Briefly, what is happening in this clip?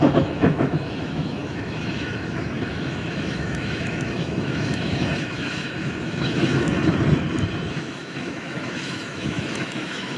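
SECR C Class 0-6-0 steam locomotive hauling a goods train past.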